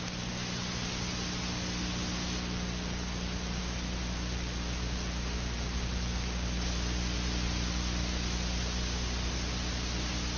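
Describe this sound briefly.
Steady static hiss over a low, steady electrical hum: the background noise of an open broadcast audio feed.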